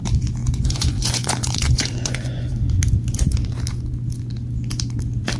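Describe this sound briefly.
Foil wrapper of a Topps trading-card pack crinkling and crackling in the fingers as it is picked at to tear it open. The wrapper is stubborn and hard to open.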